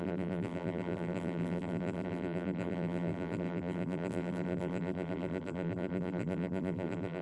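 Heavily distorted electric guitar playing a fast death-metal riff, with quick, evenly repeated picked notes.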